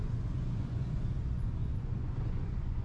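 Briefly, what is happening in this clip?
Steady low rumble of a motorcycle and surrounding traffic in slow city congestion.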